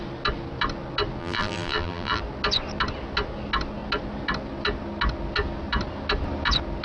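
Clock ticking steadily, a little under three sharp ticks a second.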